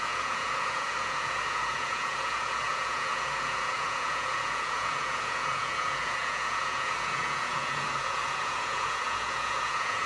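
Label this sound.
hair dryer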